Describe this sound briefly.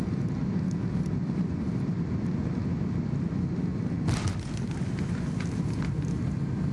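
Airbus A330 cabin noise from a seat over the wing during the landing roll: a loud, steady rumble of engines and wheels on the runway, with many light rattles of cabin fittings.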